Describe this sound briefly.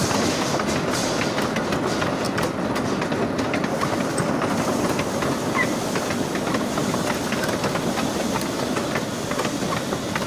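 Narrow-gauge log wagons rolling past on light track, wheels clicking over the rail joints.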